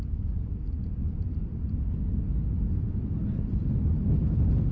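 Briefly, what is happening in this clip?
Jet airliner engines and runway rolling noise heard inside the cabin during the landing roll.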